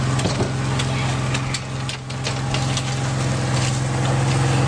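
A steady low motor hum, even and unchanging, with light clicks and scrapes scattered over it.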